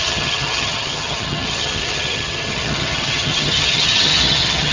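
Eurocopter EC135T helicopter running on the ground with its rotor turning: a steady turbine whine and rotor noise, swelling slightly about three to four seconds in.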